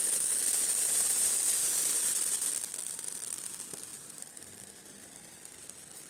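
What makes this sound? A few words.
fireworks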